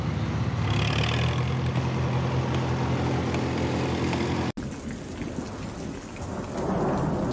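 Antique Farmall tractor's engine running hard under load as it pulls the sled past. About four and a half seconds in, it cuts off abruptly to the hiss of rain with rumbling thunder.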